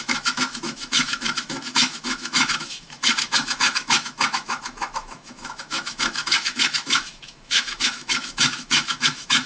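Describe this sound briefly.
Wooden stylus scratching the black coating off a scratch-art sheet in quick short strokes.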